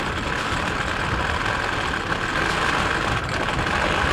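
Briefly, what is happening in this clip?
Water rushing and splashing along the hull of an Alberg 30 sailboat under way, with wind on the microphone.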